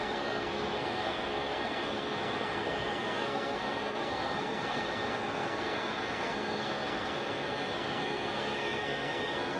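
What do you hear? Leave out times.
Helicopter in fast, low flight heard from inside the cabin: a steady engine and rotor din with a high, even whine.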